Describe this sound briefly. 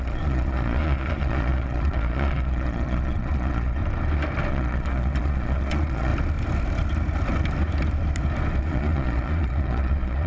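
Racing engine running steadily at speed on a dirt oval, heard through an onboard camera microphone.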